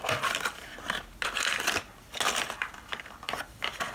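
Plastic packaging being handled off-camera: irregular crinkly rustles and small clicks, with several short bursts close together.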